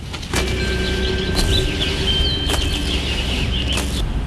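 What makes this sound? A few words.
birds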